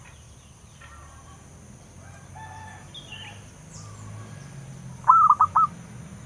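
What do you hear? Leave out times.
Zebra dove (perkutut) singing.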